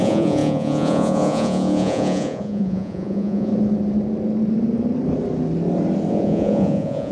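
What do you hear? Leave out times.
Cigarette high-performance powerboat's engines running at speed.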